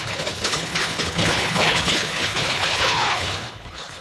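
A roller coaster train running on its track: a steady, noisy rumble with a short falling whine about three seconds in, fading near the end.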